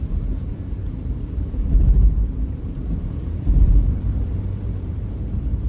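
Low rumble of a vehicle moving along the toll road, with two louder swells about two and three and a half seconds in.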